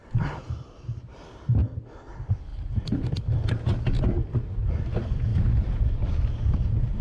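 Giant Trance 3 full-suspension mountain bike rolling over a dirt singletrack, with wind rumble on the handlebar-mounted GoPro's microphone that gets louder from about two seconds in. A knock about one and a half seconds in, then a quick run of sharp clicks and rattles from the bike over bumps.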